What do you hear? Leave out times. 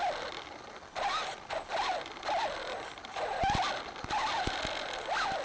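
Traxxas Slash 4x4 VXL RC truck's brushless electric motor and drivetrain whining, the pitch rising and falling over and over as the throttle is worked. Scattered clicks and knocks run through it.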